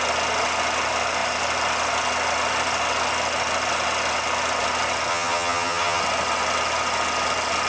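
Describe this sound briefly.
Steady whir and hum of a 16mm film projector running; the film itself is silent, so no locomotive sound is heard.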